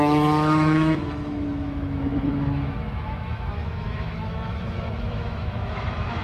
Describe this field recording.
500cc motorcycle warm up ... Starkeys ... Donington Park ... one point stereo mic to minidisk ...